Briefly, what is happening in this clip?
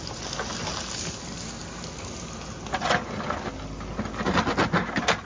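JCB backhoe loader's diesel engine running steadily while its digging bucket scrapes and breaks through rocky ground, stones clattering and knocking against the steel bucket.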